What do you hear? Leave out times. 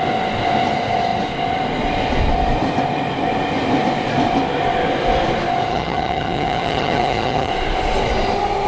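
Japanese level-crossing warning bell ringing steadily while a long orange-and-green-striped commuter train passes over the crossing.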